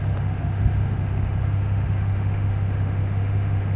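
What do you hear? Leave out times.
Diesel Ram 2500 pickup's Cummins inline-six engine running steadily at low speed and idle, a deep continuous drone whose sound shifts abruptly a few times.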